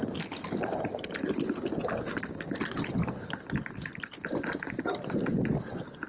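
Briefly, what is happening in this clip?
Mountain bike running down a dirt trail: the tyres crunch over dirt and roots and the bike rattles, in uneven surges with many small ticks and clatters.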